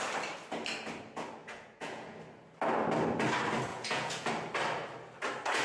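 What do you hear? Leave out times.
Corded rotary hammer chipping loose, water-damaged plaster and concrete off a ceiling: rapid rattling hammering in spells.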